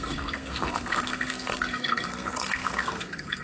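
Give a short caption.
A thin stream of water from a camping kettle trickling onto ground coffee in a pour-over paper filter, with dripping.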